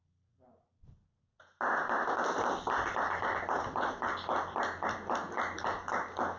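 Audience applauding, breaking out suddenly about two seconds in, with hand claps coming in a steady rhythm of about four to five a second.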